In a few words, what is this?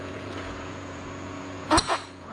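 pneumatic cylinder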